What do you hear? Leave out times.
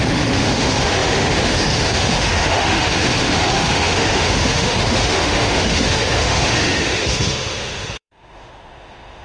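ЭГ2Тв Ivolga electric multiple unit sounding its horn.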